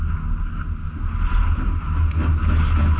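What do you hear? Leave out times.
Chairlift ride: a steady low rumble from the moving chair.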